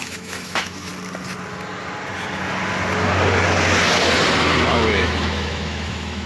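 A car passing by on the road, its noise swelling to a peak about three and a half seconds in and then fading away.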